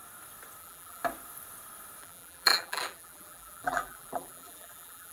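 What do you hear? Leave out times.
A wooden spoon knocks and scrapes against a china plate and a stainless steel saucepan as dry spices are pushed into the pan.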